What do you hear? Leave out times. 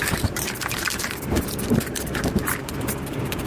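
Spray painting.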